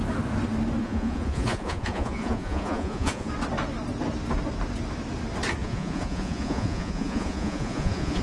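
Lisbon tram running along street track, heard from its front platform: a steady rumble of wheels and running gear, with a few sharp clicks about one and a half, three and five and a half seconds in.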